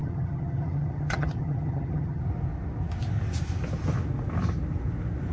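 Steady low hum inside a parked electric car's cabin, with a few faint clicks.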